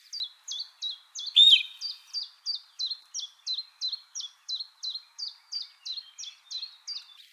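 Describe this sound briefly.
Sika deer stag whistling.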